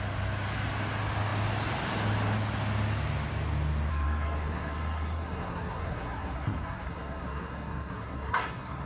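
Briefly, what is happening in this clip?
Street traffic: car engines running as vehicles pass, swelling and fading a few times.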